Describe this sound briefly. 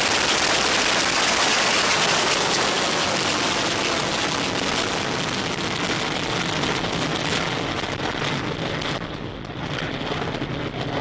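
A space rocket lifting off, its engines heard from afar as a steady, even rumble with hiss.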